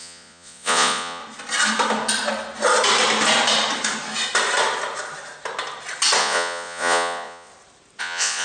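Stainless steel bucket and sheet-metal parts scraping and clanking against a welded steel grill stand as they are pushed and fitted into place by hand. Several spells of rasping metal scraping with short pauses between them, and a brief ringing clink near the start.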